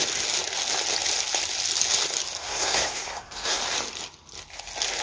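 Clear plastic wrapping crinkling and rustling as a ceramic owl lamp is pulled out of it by hand, with a brief lull about three-quarters of the way through.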